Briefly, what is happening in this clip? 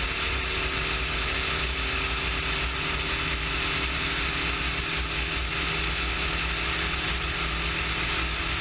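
Spec Racer Ford's engine running hard at steady high speed, heard onboard over heavy wind rush, its pitch holding nearly level.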